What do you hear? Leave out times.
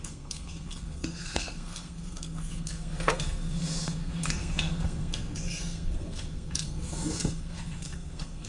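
Forks and spoons clinking and scraping against ceramic plates as noodles are eaten, in short irregular clicks.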